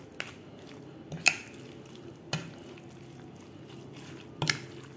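A spoon stirring raw chicken, shrimp and spiced grated coconut in a bowl: soft wet mixing with four sharp clicks of the spoon against the bowl, the loudest about one and a half seconds in. A faint low hum runs underneath.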